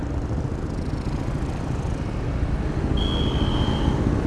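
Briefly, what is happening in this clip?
Small motor scooter's engine running while riding through town traffic, with road and wind rumble.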